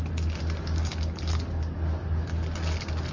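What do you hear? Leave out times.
A thin clear plastic bag being handled and crinkled by hand, with a constant run of irregular small crackles and rustles. A steady low hum sits underneath.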